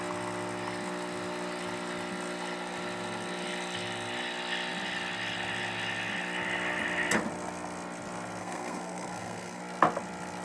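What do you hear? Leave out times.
Nuova Simonelli Oscar II espresso machine's vibratory pump humming steadily as it pulls an espresso shot, while the steam wand hisses into a milk pitcher.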